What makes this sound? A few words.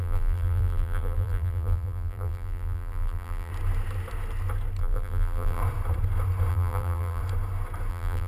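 car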